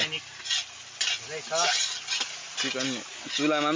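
A metal spoon stirring and scraping food in a large iron wok over a wood fire, with sharp clicks of the spoon against the pan. Voices are heard at times in between, loudest near the end.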